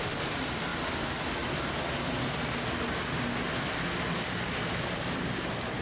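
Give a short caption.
Model trains running on metal layout track: a steady rolling rumble with a low motor hum.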